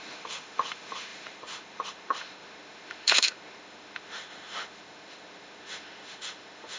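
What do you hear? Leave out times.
Marker drawing on paper in many short, quick scratching strokes.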